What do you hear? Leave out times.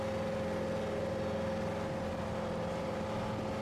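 Motorboat engine running steadily at cruising speed, with the rush of water and wind under it.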